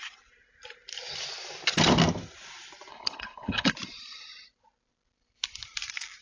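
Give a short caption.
Plastic power tools being handled in a hard plastic tool case: scattered clicks and rattles.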